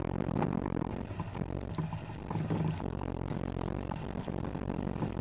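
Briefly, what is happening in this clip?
Skoda Octavia TDI's tyres rolling fast over a sandy, rutted dirt track, with a continuous rush of road and wind noise and constant clatter and scraping of grit and small stones against the wheel and underbody. A steady low drone from the diesel engine runs underneath, with the noise swelling and easing as the suspension works over bumps.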